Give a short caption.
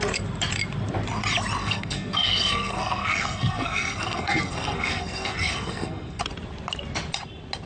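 A metal spoon stirring watery tamarind sauce in a black pot: liquid swishing.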